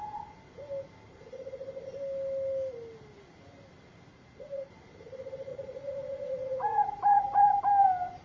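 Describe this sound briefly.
Bangkok-strain zebra doves (perkutut) cooing.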